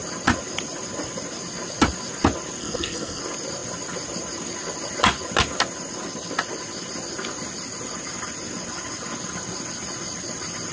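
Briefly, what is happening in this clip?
Insects trilling steadily in a high, even chorus, with a series of sharp knocks of bamboo poles as the bamboo frame is handled, mostly in pairs.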